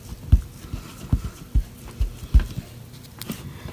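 Clear acrylic stamp block pressed and rocked down onto card stock on a tabletop: a series of soft low thumps, about two a second, for the first two and a half seconds, then a single light click near the end as the block comes away.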